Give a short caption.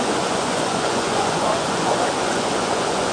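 Waterfall water rushing steadily, an even, unbroken wash of noise.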